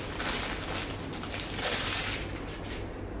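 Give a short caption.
Cloth rustling as a light printed dupatta is unfolded and handled, in a series of short swishes.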